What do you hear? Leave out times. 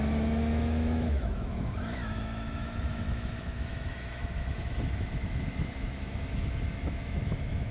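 Triumph motorcycle under way.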